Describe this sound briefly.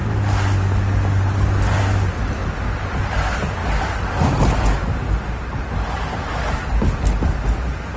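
Car driving with a window open.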